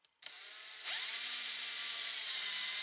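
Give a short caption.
Cordless drill pre-drilling pilot holes for a cabinet latch.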